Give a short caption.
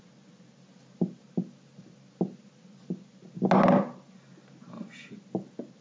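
Golf balls knocking and clicking against one another and the tabletop as they are balanced by hand.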